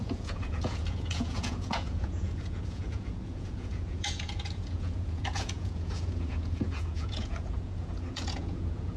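A dog panting, with about half a dozen sharp clicks or taps scattered through.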